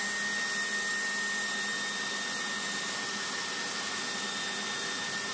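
Leaf blower running steadily at full speed, blowing air through a home-built turbojet's turbocharger and combustion liner in a cold airflow test with no fuel burning. A steady high whine sits over the rush of air.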